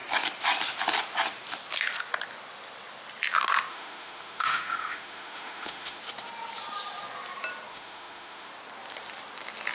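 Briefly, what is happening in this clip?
Close-miked crackling and clicking of dough-making in a ceramic bowl: dry flour crunching as it is stirred with wooden chopsticks, with a few sharp taps against the bowl.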